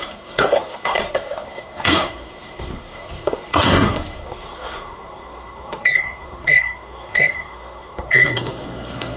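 Over-the-range microwave oven being loaded and started: a plastic tub clatters onto the turntable and the door shuts with a loud knock about three and a half seconds in. Four short keypad beeps follow, and with the last one the oven starts running with a steady low hum.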